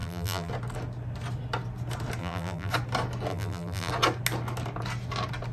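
Irregular small clicks and taps from hands working a disc player and its DVD, over a steady low hum.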